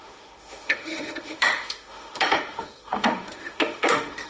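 Steel hand wrench clinking and clanking against brake-line fittings and the underside of a Jeep: about half a dozen irregular sharp metallic knocks with brief ringing, the loudest about one and a half seconds in.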